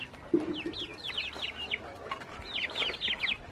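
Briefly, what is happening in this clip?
Ducklings peeping nonstop in rapid, high, falling chirps, with a few lower clucking calls from a hen mixed in.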